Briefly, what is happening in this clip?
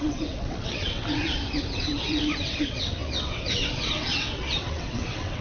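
A busy chorus of small birds chirping and twittering, many short, quick, falling chirps overlapping, over a low rumble.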